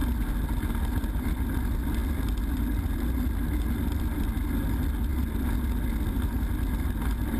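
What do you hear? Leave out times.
Steady wind rumble buffeting a GoPro's microphone while cycling.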